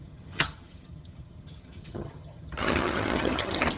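A golf club striking a ball off a driving-range mat: one sharp click a little under half a second in, over a low rumble. About two and a half seconds in, this gives way abruptly to louder, steady noise from a moving golf cart.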